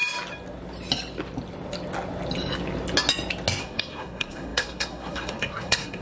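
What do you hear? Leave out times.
Metal forks and spoons clinking and scraping against ceramic bowls as two people eat: many irregular light clicks and scrapes.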